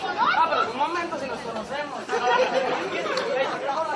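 Several people talking at once, voices overlapping and unclear.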